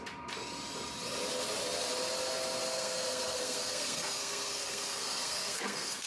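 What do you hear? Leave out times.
Cordless drill boring holes through a metal roof-rack bracket.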